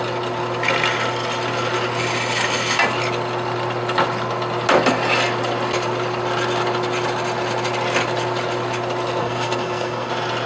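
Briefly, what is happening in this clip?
Benchtop drill press motor running with a steady hum, its bit cutting into metal several times in short spells of grinding hiss, with a few sharp knocks.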